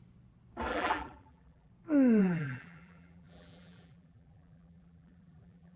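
A man breathing forcefully. There is a sharp breath about a second in, then a louder voiced exhale that falls in pitch, like a heavy sigh, just after two seconds, and a softer breath in at about three and a half seconds. A faint steady hum runs underneath.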